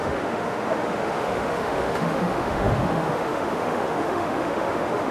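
Rushing water of a river rapid: a steady, even noise that holds without change.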